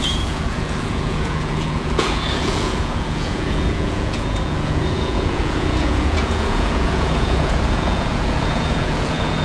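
Street traffic: a steady low vehicle engine hum with a noisy road background, the rumble swelling a little around five and a half to seven and a half seconds in.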